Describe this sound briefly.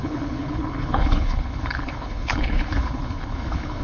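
Recumbent trike rolling over brick paving: a steady low rumble with wind on the microphone, and scattered clicks and rattles from the trike's frame and load.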